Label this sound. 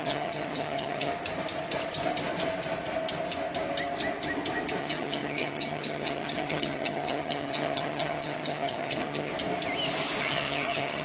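small motor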